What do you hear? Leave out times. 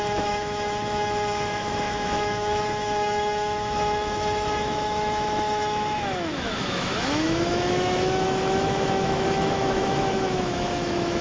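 Brushless electric motor and pusher propeller of a Bixler 3 RC plane, heard from on board: a steady whine over a hiss of rushing air that steps up and down in pitch with throttle changes.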